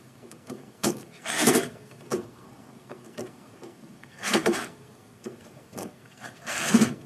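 Bosch cordless screwdriver tightening the screws of a circuit card in short bursts, three stronger ones a few seconds apart with a few lighter clicks between them.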